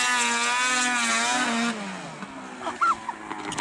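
Snowmobile engine revving high, its pitch wavering, then dropping away sharply about two seconds in.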